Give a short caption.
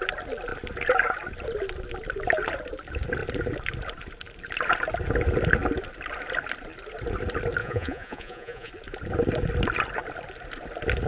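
Muffled underwater water noise while snorkeling.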